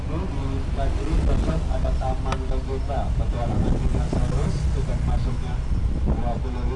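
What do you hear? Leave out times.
Open-sided tour bus driving along: a loud, steady, low rumble of engine and road noise, with indistinct voices over it.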